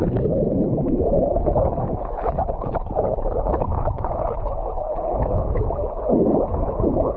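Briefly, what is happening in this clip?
Sea water sloshing and splashing at the surface.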